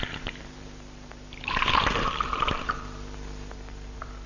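Liquor poured from a plastic flask into a small cup and glass. There is a short pour at the start, then a louder one about one and a half seconds in that lasts just over a second.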